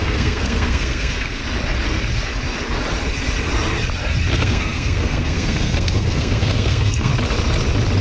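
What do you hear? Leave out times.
Wind rumbling on a GoPro action camera's microphone, mixed with a mountain bike's tyres rolling fast over a dry dirt trail during a downhill run.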